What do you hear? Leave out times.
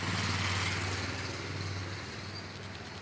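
A road vehicle passing close by on the street.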